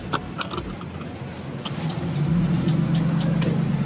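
Plastic fuel cap clicking as it is unscrewed from the filler neck, then a steady low hum from the gas station fuel dispenser's pump starting about halfway through, with a few more clicks over it.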